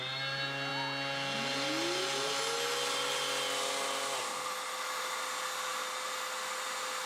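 A Bosch cordless random orbital sander starts and runs. About a second later, the Bosch GAS 18V-12 MC cordless extractor's brushless BiTurbo motor spins up with a rising whine and runs steadily, started automatically by the vibration-sensing Bluetooth remote. The sander is switched off about four seconds in, and the vacuum keeps running until it starts to spin down at the very end.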